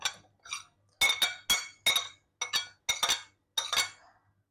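A spoon clinking repeatedly against a dish as chicken is added to the pan: about a dozen sharp, ringing taps over four seconds.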